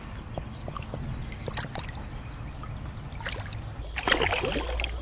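Pond water lapping and sloshing as a bass is held in the shallows at the bank, then a louder burst of splashing about four seconds in as the released fish kicks away.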